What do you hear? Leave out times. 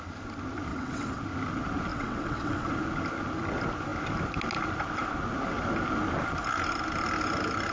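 Bicycle rolling along an asphalt road, steady tyre and wind noise on the microphone.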